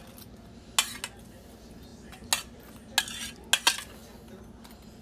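Metal spoon clinking and scraping against a stainless steel saucepan as barbecue sauce is spooned over a chicken strip, about seven sharp clinks spread out irregularly.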